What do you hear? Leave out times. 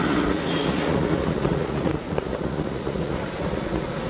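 Honda CB 160 F DLX's single-cylinder carbureted engine pulling hard under acceleration, its pitch slowly rising.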